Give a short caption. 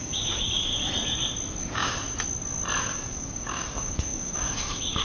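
A chorus of insects and frogs: a steady high-pitched insect drone throughout.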